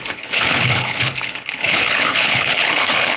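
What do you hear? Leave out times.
Plastic bags holding dried Ayurvedic herbs crinkling and rustling as they are handled in the compartments of a wooden medicine box. A few soft rustles come first.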